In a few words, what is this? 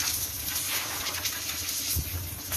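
chainsaw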